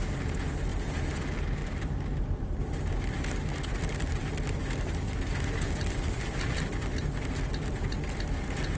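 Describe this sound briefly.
Steady rain falling on puddles and wet ground, a constant patter of drops over a low rumble.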